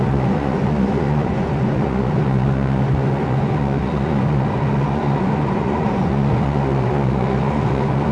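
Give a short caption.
Singapore MRT electric train pulling away from a station and speeding up into the tunnel: the motors' whine rises in pitch early on.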